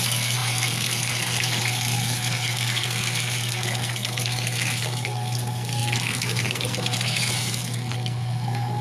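Water running steadily, with a constant low hum underneath.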